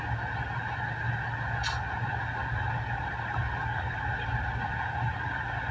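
Steady background hum, with one sharp click about two seconds in.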